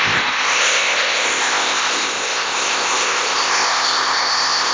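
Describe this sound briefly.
Flex angle grinder grinding down weld seams on a welded steel frame: a continuous hiss of the disc on steel over the motor's steady whine, which wavers a little in pitch.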